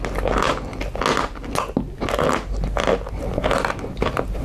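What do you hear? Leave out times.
Close-miked crunching and chewing of a hard, crumbly white chalk-like chunk.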